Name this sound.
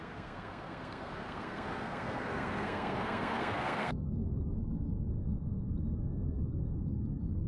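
truck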